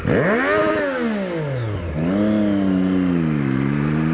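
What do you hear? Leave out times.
Motorcycle engine heard from the rider's seat.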